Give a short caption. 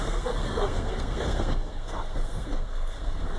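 Heavy rain and water running over a flooded street, a steady noisy rush with a low vehicle engine rumble underneath.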